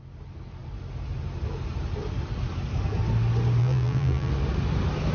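Tuk-tuk engine running under way with road noise, fading in from silence and growing loud; its engine note steps down in pitch about halfway through.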